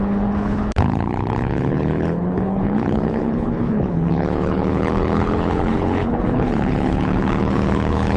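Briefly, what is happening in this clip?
Motorcycle engine, an inline-four Suzuki Hayabusa, heard from the rider's seat with wind rushing over the microphone.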